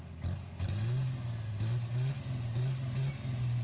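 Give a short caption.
Semi tractor's diesel engine revving up and down repeatedly during a burnout.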